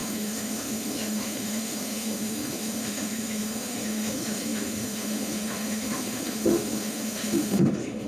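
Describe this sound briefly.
Water running steadily from a tap, with a few light clinks and knocks.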